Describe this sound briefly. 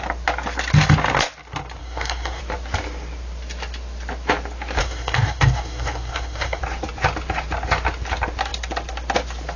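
Irregular small clicks and taps from a screwdriver driving screws into a Sony D-142CK Discman's plastic casing while it is handled.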